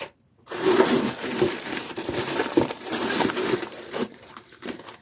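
Tissue paper crinkling and rustling as hands dig through it, starting just under a second in and lasting about three and a half seconds, then a few light handling clicks.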